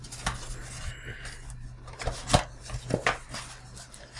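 A cardboard box insert being handled and folded apart by hand: scattered light taps, knocks and scrapes of cardboard, with a brief rustle about a second in.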